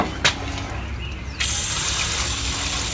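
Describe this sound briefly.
A couple of light clicks.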